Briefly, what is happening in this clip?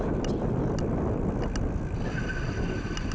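Road traffic heard from a bicycle on a city highway.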